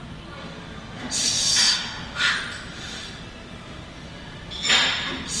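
A man breathing forcefully through a set of heavy barbell back squats with 225 lb: a long breath about one and a half seconds in, a short sharp one just after, and another pair near the end, one round per rep.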